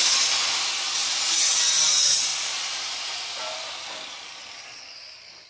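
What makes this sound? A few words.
angle grinder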